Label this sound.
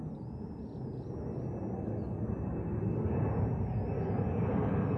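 engine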